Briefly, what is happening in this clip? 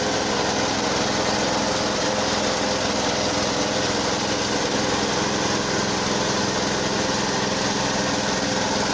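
Mini rice mill running steadily as it mills paddy into white rice, a constant mechanical drone.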